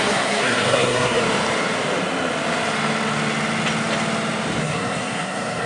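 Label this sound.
sprayer engine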